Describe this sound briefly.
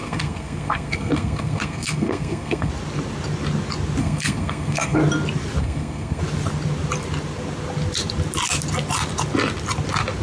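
Chewing and biting a crispy breaded fried pork chop and rice.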